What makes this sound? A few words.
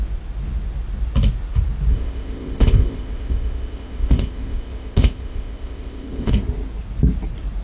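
computer mouse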